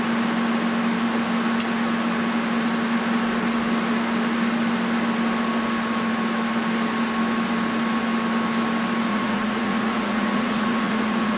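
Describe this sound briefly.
Lincoln Square Wave TIG 200 welder running a TIG arc with a steady electrical buzz.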